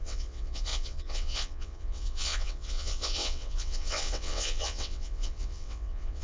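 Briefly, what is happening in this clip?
Foil wrapper of a trading-card pack being torn open and crinkled.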